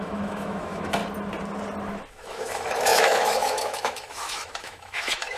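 A steady low hum that cuts off about two seconds in, followed by a stretch of scraping and then metallic clinks and knocks as metal parts are handled.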